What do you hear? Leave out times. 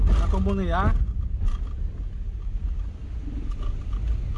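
Car driving on an unpaved dirt road, heard from inside the cabin: a steady low rumble of tyres and engine with scattered light clicks and knocks from the rough surface.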